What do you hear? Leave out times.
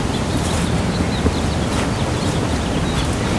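Steady low outdoor background noise.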